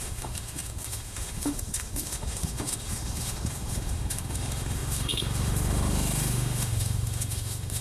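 Bullock cart rolling along a paved road: the two bullocks' hooves clop and the cart knocks and clicks over a steady low rumble. About five seconds in, a motor vehicle's hum swells and fades as it passes.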